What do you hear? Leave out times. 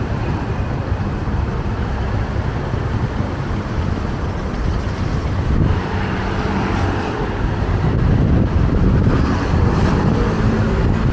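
City street traffic.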